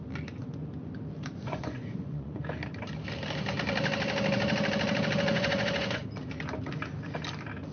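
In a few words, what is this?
sewing machine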